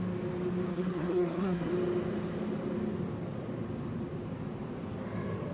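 Steady mechanical room hum. A low held tone sounds over it for the first two to three seconds, then fades.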